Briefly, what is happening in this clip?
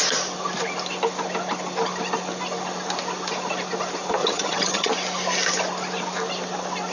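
Ironing by hand: a steam iron sliding over and being set down on an ironing board, with light clicks, knocks and brief rustles of fabric as the pants are handled. A steady low hum runs underneath.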